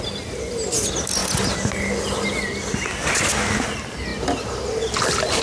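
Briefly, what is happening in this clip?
A big hooked tench swirling and splashing at the water's surface in several short bursts while being played on a pole. Birds chirp in the background.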